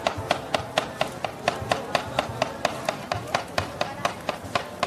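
A knife chopping quickly and evenly on a cutting board, about four to five strokes a second.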